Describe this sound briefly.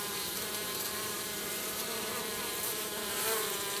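Minnesota Hygienic honey bees buzzing in flight close by. Individual bees pass near several times, their buzz swelling and fading over a steady background hum.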